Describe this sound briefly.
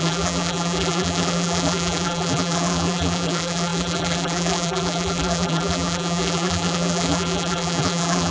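Steady pink-noise test signal played loud through the PA loudspeakers: the reference signal for a Smaart transfer-function measurement used to tune and EQ the system.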